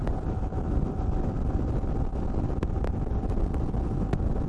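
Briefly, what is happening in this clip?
Wind buffeting the microphone of a Yamaha sport motorcycle ridden at around 100 km/h on a highway, a steady loud rush with the bike's engine running underneath.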